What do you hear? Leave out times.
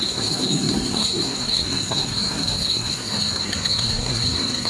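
Steady chorus of insects, a finely pulsing high buzz with a fainter higher band above it, over a low rustle.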